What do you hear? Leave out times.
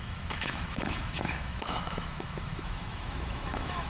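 A cricket ball struck by a cricket bat.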